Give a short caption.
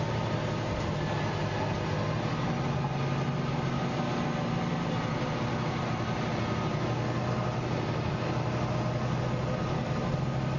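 Volvo B9TL double-decker bus engine, heard from the lower-deck saloon as the bus drives along.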